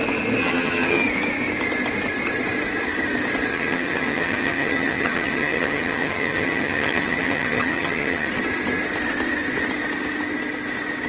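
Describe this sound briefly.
Electric kitchen blender motor running steadily.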